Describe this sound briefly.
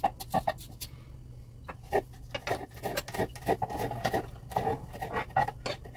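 Chef's knife slicing garlic cloves on a wooden cutting board: a string of irregular, quick knocks of the blade against the board.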